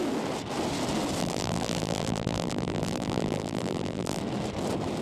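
Strong storm wind buffeting the microphone in a steady rush, over big storm waves breaking against the jetty's rocks.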